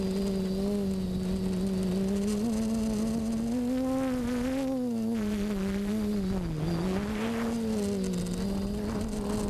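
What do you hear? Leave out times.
FPV quadcopter's electric motors and propellers heard from the camera on board, a steady buzzing hum whose pitch wavers up and down as the throttle changes, with wind rushing over the microphone.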